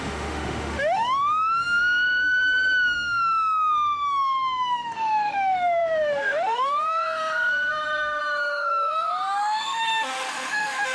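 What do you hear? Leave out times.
Fire trucks responding with sirens: a diesel engine rumbles.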